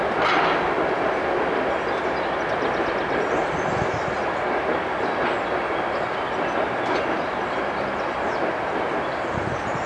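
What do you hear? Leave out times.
Passenger express train crossing a railway bridge at reduced speed, heard from a distance as a steady running noise of wheels on rail.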